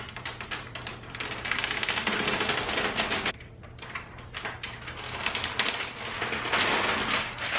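Clear protective plastic film being peeled off a flat-screen TV and handled, crackling in dense rapid clicks. It comes in two long stretches with a brief lull around the middle.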